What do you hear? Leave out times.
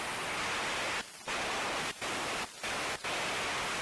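Wind blasting a motorcycle action camera's microphone at road speed: a loud, distorted rushing noise with no engine note standing out.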